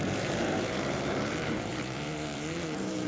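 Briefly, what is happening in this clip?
Several dirt-track racing motorcycles at full throttle, their engines rising and falling in pitch as the riders roll on and off the throttle through the course.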